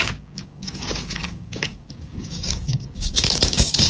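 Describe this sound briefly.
Thin printed foil wrapper crinkling and tearing as it is peeled off a plastic egg-shaped lollipop. The rustling comes in bursts with short quiet gaps.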